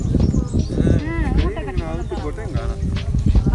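People talking in voices, over a steady low rumbling noise.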